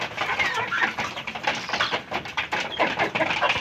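A flock of hens pecking food from a tray on a concrete floor: many quick, irregular clicks of beaks, with soft clucking among them.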